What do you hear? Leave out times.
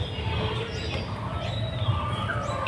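Small birds chirping in short rising and falling calls, over light splashes and clicks as washed flowers are lifted out of a steel bowl of water.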